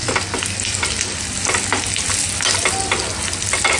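Oil sizzling in a small steel tempering pan as a tempering of spices and dal fries, with a steel spoon stirring and scraping against the pan. Scattered sharp pops and clicks throughout.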